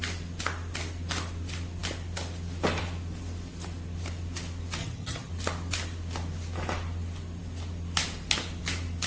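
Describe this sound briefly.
A deck of tarot cards being shuffled by hand.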